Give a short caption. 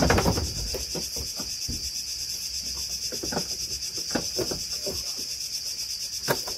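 Steady high-pitched chorus of insects.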